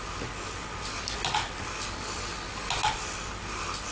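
A few faint computer mouse clicks, roughly a second and a half apart, over a low steady room hum.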